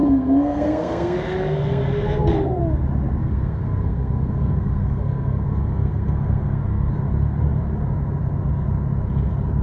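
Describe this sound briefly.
A car engine revving.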